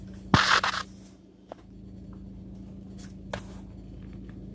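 Handling noise from the phone camera being moved: a loud rustling scrape about half a second in, a faint click, then a softer rustle and tap past three seconds, over a steady low hum.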